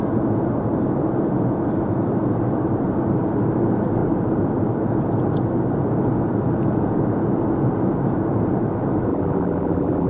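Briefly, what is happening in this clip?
Cabin noise of an Airbus A320 airliner descending toward landing: a steady rush of engine and airflow noise with a constant low drone.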